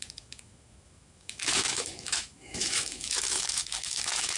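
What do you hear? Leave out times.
Plastic crinkling and rustling as strips of small sealed bags of round diamond-painting drills are handled, in irregular short bursts with two brief pauses.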